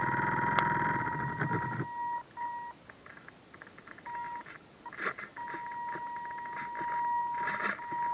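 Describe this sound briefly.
RC boat's electric drive heard through its onboard camera.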